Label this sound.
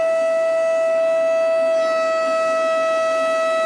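workshop tool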